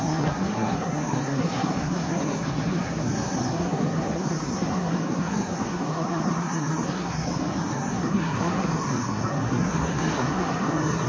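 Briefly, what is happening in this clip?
Steady hum of distant road traffic.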